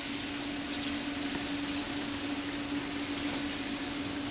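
Battered chicken deep-frying in hot oil in a wok: a steady sizzling hiss, with a constant low hum underneath.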